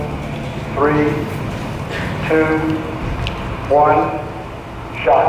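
A man's voice over a loudspeaker continuing a launch-style countdown, one number about every second and a half, over a low steady hum. Near the end a sudden rush of noise starts.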